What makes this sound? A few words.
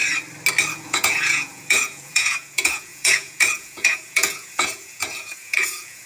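stirring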